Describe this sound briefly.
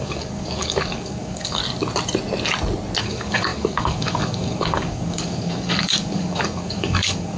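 Close-miked chewing and biting of glazed meat pulled off the bone.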